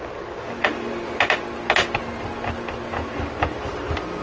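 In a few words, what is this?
laptop case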